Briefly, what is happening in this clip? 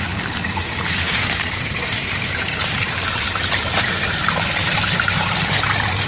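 Steady trickle of running water, such as irrigation water in a rice paddy.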